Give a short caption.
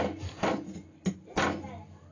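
Heavy kitchen cleaver chopping into a coconut's fibrous husk on a wooden board: about six sharp whacks at irregular intervals.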